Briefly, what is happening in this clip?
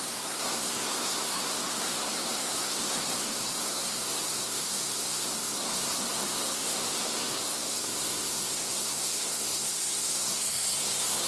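Steady, loud hiss of steam escaping from the Bulleid Battle of Britain class steam locomotive No. 34072, without exhaust beats.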